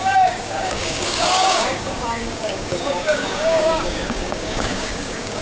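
Players' voices calling out faintly across a soccer field, several short shouts, with two sharp knocks about three and a half and four and a half seconds in.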